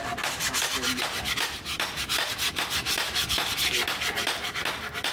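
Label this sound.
cloth rubbing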